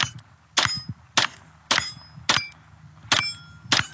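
Pistol firing unsuppressed, a steady string of about seven shots a little over half a second apart, some followed by a brief thin ring.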